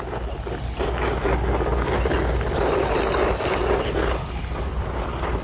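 HBX 903 12th-scale RC monster truck with a brushed 390-size motor, driving over rough ground. Its running grows louder about two and a half seconds in and eases off again a second and a half later.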